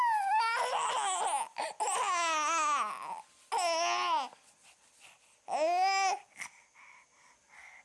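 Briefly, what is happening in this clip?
A six-month-old baby laughing in several high-pitched fits of giggles and squeals.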